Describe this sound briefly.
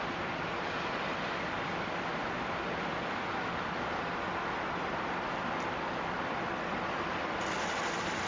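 Steady hum of distant city traffic.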